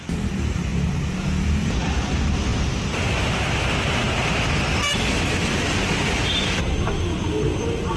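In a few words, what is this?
traffic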